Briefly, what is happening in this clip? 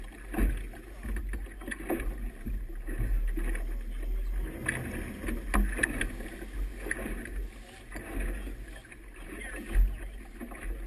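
Motorboat under way on choppy water: a steady low rumble with water rushing and slapping at the hull, and sharper thumps now and then.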